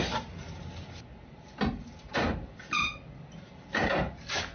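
Metal knocks and clanks from a Honda Civic's front suspension as the lower control arm is pulled and worked loose by hand. There are about six sharp hits in the second half, and one about three seconds in rings briefly like struck metal.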